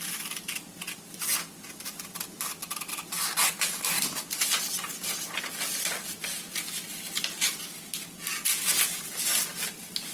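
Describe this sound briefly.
Scissors cutting paper in big chunky cuts: a run of irregular crisp snips.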